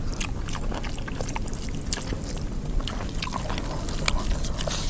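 Wet eating sounds as hands mix and scoop rice with mutton curry on a banana leaf: scattered squelches and small clicks over a steady low background noise.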